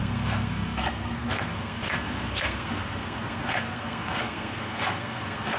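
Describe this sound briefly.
Kitchen knife cutting a red onion on a plastic cutting board.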